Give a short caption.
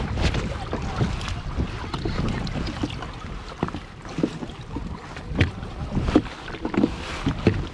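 Wind rumbling on the microphone and water splashing around a sit-on-top kayak, with a series of short knocks and clunks as a Hobie MirageDrive pedal drive is pulled up out of its hull well.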